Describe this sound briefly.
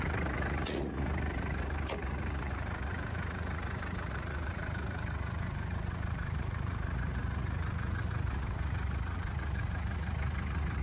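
1998 Hyundai Galloper II's engine idling steadily, heard at the open engine bay.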